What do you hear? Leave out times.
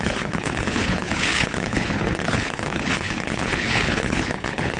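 Fireworks display: a dense, unbroken barrage of cracks and pops from many shells and comets fired at once, holding steady with no pauses.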